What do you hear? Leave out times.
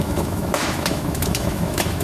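Wood fire burning in an open fireplace: irregular sharp crackles and pops over a steady low rumble.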